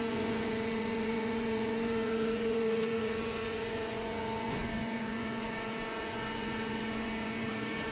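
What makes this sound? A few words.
hydraulic baler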